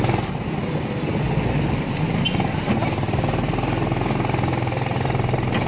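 Motorcycle engine of a sidecar tricycle running steadily while riding, heard from inside the sidecar along with road noise.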